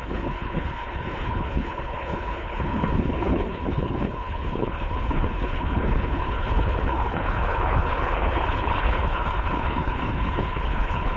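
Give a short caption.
Boeing 777-200ER's two Pratt & Whitney turbofans at takeoff power as the airliner accelerates down the runway.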